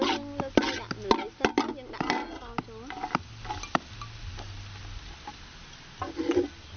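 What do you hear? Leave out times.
Shredded vegetables and garlic sizzling in hot oil in an aluminium wok, a metal spatula scraping and clicking against the pan as the food is stirred.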